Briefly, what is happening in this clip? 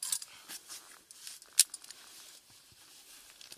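Sharp metallic clicks and scrapes of via ferrata lanyard carabiners knocking and sliding along the steel safety cable, with rustling and scuffing as the climber moves along the rock.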